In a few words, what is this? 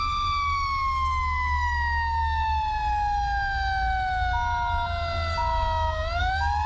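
siren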